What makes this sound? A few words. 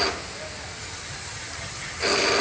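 machine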